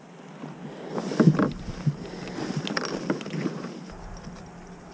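A big trout being netted and lifted aboard a small skiff: a scatter of knocks and rattles from the landing net and the thrashing fish against the hull, loudest about one and a half seconds in, over steady wind and water hiss.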